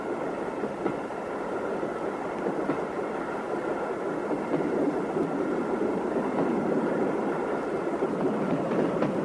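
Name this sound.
train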